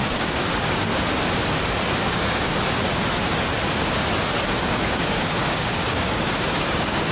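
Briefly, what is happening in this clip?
Chōshi Ōtaki waterfall on the Oirase Stream: a steady, unbroken rush of water falling over rock and splashing into its pool.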